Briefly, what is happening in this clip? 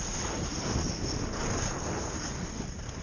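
Wind buffeting an action camera's microphone during a fast downhill ski run: a continuous low rumble that surges and eases, with the hiss and scrape of skis on packed snow.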